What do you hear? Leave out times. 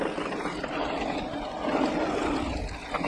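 Electric mountain bike ridden along dirt singletrack: wind buffeting the camera microphone and tyres rolling over dirt, under a steady hum.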